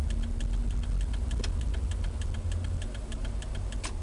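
Jeep Wrangler engine running as the vehicle is driven, heard from inside the cab: a steady low rumble with a fast, even ticking of about seven strokes a second. The engine is taking more throttle and load as it pulls. One sharp click about four seconds in.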